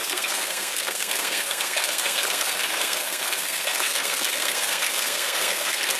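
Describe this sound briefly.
Heavy hail falling on parked cars and the street.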